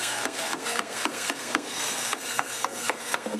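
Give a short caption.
Hand-tool work on wood.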